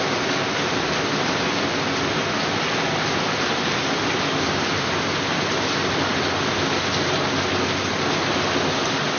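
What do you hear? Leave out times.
Heavy rain falling steadily, an even hiss with faint scattered drop ticks.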